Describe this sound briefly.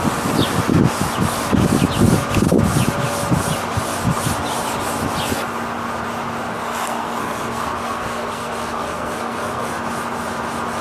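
Fine steel wool rubbed back and forth over a shellac-finished solid walnut tabletop, buffing out the dry shellac with wax.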